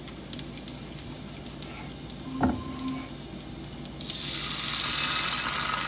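Hot canola oil in a steel pan crackling faintly, with one knock partway through. A little past four seconds in, teler pitha batter poured into the oil sets off a loud, steady sizzle.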